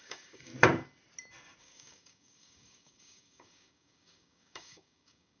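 Crafting handling sounds: a sharp knock about half a second in and a lighter click about four and a half seconds in, among faint rustles and ticks, as a yarn needle and yarn are worked through a crocheted piece in a whip stitch.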